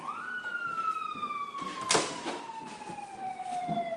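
An emergency vehicle siren wailing: one quick rise in pitch, then a slow, steady fall. A sharp knock sounds about two seconds in.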